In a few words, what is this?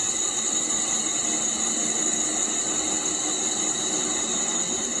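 hiss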